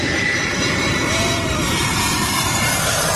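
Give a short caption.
Jet airliner passing low overhead on its landing approach: loud, steady jet engine noise with a faint high whine.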